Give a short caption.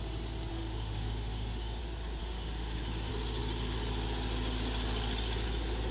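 Diesel engine of a CAT tracked excavator running steadily as it works.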